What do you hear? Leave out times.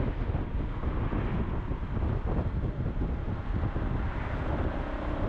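A vehicle driving, a steady rumble of engine and road noise, with wind buffeting the microphone.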